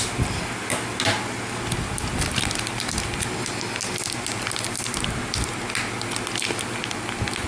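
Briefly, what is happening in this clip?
Clear plastic drink packaging being cut with scissors and handled.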